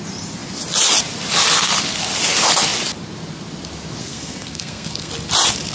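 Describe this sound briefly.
A few brief rustling, rubbing noises from latex-gloved hands working over a dog's fur and ear.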